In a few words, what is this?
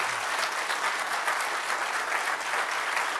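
applause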